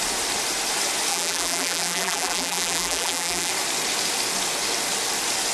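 Lamb chops sizzling steadily in hot olive oil and butter in a cast iron skillet: an even frying hiss.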